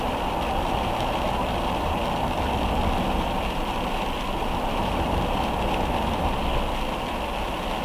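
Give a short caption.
Car driving in steady rain: a continuous rush of road and rain noise, even throughout.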